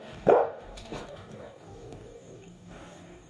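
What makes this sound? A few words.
dog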